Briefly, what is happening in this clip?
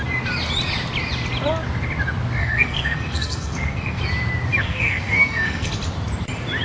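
A chorus of small birds chirping and twittering, many short quick calls overlapping.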